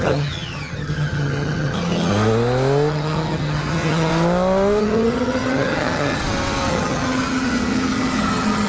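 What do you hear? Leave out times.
Triumph Daytona 675R's three-cylinder engine through a Scorpion exhaust, pulling away and accelerating hard. Its pitch climbs in long rising sweeps, drops back, and climbs again.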